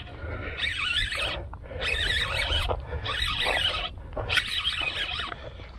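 A spinning reel being cranked in spurts of about a second, six in a row with short pauses, as line is wound in on a hooked fish.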